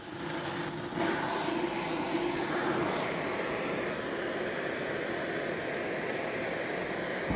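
Oxy-acetylene torch flame hissing steadily while it heats square steel tubing red-hot at the bend, getting louder about a second in.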